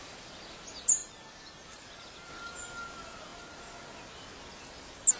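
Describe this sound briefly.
Outdoor ambience of birds chirping: a few short, sharp, high chirps and some fainter whistled notes over a steady background hiss.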